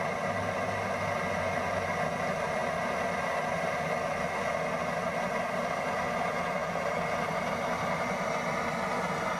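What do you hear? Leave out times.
Portable gas camp stove burning under a lidded pot, a steady hiss that is far from quiet.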